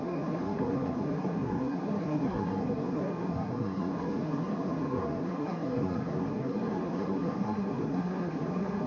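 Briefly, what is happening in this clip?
Cabin noise inside a CRJ-900 regional jet while it taxis: the rear-mounted GE CF34 turbofans running as a constant hum with several steady tones.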